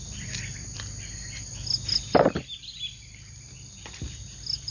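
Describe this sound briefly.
Forest insects.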